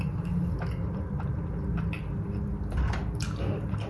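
Close-miked chewing of a mouthful of Cheetos-topped cheeseburger, with small wet mouth clicks scattered through, over a steady low hum.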